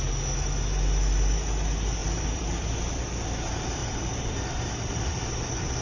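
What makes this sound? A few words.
truck engine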